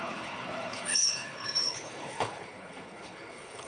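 Steady hum inside a railway passenger coach. About a second in there are two short high-pitched squeals, and a sharp click comes a moment later.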